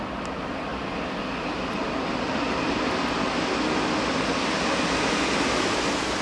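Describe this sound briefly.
Long CN freight train passing.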